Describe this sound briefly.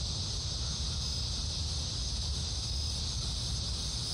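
Birds calling in a loose series of short, repeated calls.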